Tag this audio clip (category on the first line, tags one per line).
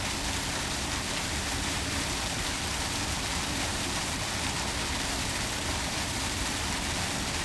Sound effects > Natural elements and explosions
water
urbain
FR-AV2
France
Early
NT5
Early-morning
Tarn
Tascam
Mono
Albi
81000
Outdoor
Single-mic-mono
2025
Rode
City
handheld
waterfall
Saturday
WS8
Occitanie
hand-held
Wind-cover
morning